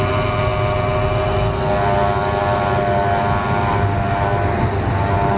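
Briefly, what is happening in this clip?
John Deere self-propelled forage harvester chopping grass silage, its engine and cutterhead giving a steady whining drone, with a tractor running alongside.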